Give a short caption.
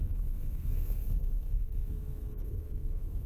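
Car on the move, heard from inside the cabin: a steady low road and engine rumble with a faint wavering engine tone.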